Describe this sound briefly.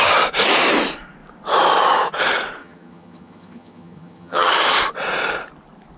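A man's deep gasping breaths, three in-and-out pairs, the cold-shock breathing of someone immersed to the shoulders in freezing water.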